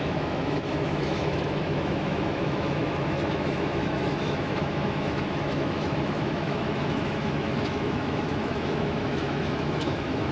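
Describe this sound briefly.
Steady mechanical drone with a low hum, unchanging throughout. Over it come a few faint small clicks from plastic wire connectors being handled and pushed together.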